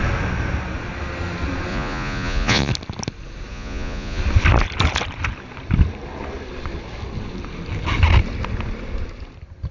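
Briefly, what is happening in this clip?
Kawasaki 550 stand-up jet ski running at speed over choppy water, its two-stroke engine going steadily under the rush of spray.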